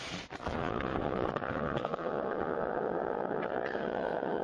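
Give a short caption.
Skateboard wheels rolling on smooth concrete.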